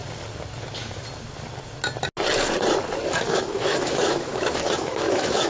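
Wooden spoon stirring liquid in an aluminium pot, with irregular scrapes and knocks against the pot. The stirring starts a couple of seconds in, after a quieter stretch.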